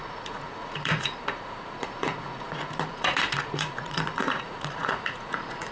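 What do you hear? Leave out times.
Pocket knife scraping and snapping away excess plastic from a 3D-printed extruder block.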